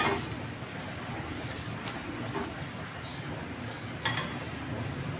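A metal spatula scrapes and clinks against an iron kadai just after the start, with another short clink about four seconds in. Beneath it is a steady low hiss of a thin egg paratha frying in oil over a gas flame.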